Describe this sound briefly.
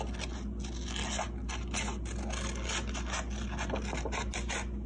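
Scissors cutting paper: a run of short, sharp snips at an irregular pace, with the paper rustling as it is turned.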